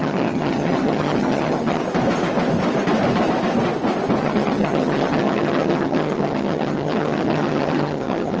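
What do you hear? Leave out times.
Dense, continuous rattling din of a carnival parade: hand percussion such as shakers mixed with crowd noise.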